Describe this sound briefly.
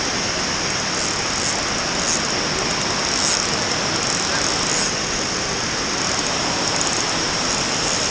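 Steady rush of water pouring down a dam spillway into the river, an even noise that does not let up.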